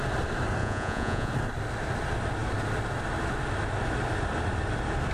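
Steady road and engine rumble heard inside a moving car, a constant low drone with tyre noise over it.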